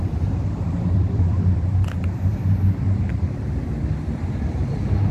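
Outdoor street ambience dominated by a steady low rumble like distant traffic or an idling engine, with a couple of faint clicks.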